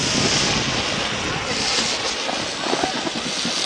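Wind rumbling and buffeting on the microphone in falling snow, with a steady hiss and faint voices in the background.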